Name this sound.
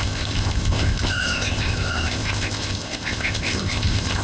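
ducks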